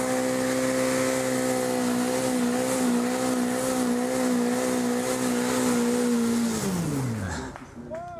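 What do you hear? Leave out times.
Sporting trials car engine climbing a muddy wooded hill.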